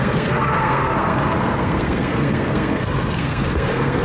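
Steady background din of a large indoor hall, with scattered light clicks and footsteps.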